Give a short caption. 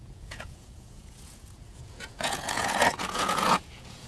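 Plastering trowel scraping corner-bead mortar smooth on a wall: a few short scrapes.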